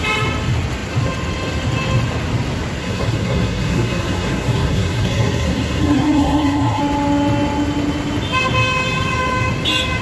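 MEMU electric train running past, a steady rumble of its coaches on the track. Horns toot over it: one long low note from about five and a half seconds in, then several higher notes in the last few seconds.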